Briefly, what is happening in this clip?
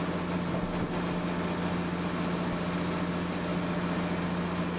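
Large sawmill band saw and its drive machinery running steadily, a constant loud hum.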